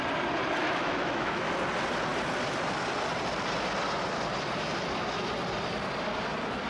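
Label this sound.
jet airliner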